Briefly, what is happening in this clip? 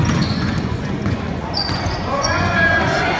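Basketball being dribbled on a hardwood gym floor, with voices of players and spectators calling out throughout.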